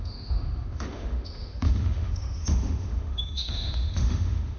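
A basketball bouncing on a wooden gym floor, with basketball shoes squeaking on the court several times, loudest about three and a half seconds in.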